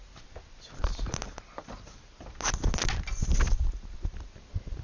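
Rustling and clicking handling noises of a person moving about close to the microphone and settling in front of it, louder about a second in and again for about a second around three seconds in.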